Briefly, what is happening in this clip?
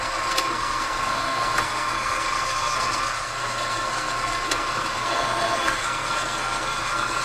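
South Bend lathe switched on and running steadily during a thread-cutting pass, with a constant whine and low hum from its drive and a few light clicks along the way.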